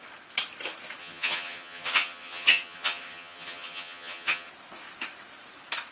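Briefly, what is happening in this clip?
Trekking pole tips and boots tapping and scuffing on wet stone in a stone underpass.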